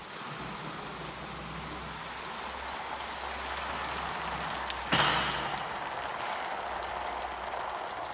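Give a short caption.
Water spraying from a hose in a steady hiss with fine pattering.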